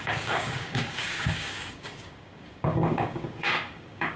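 A deck of oracle cards shuffled by hand: a sliding hiss of cards against each other for the first couple of seconds, then a few light taps and clicks as the deck is squared and handled.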